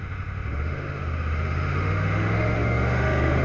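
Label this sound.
motorcycle engine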